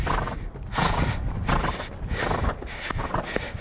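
Irish Sports Horse moving at speed on a sand gallop track: rhythmic hoofbeats on the sand and the horse's breath blowing out in time with its strides.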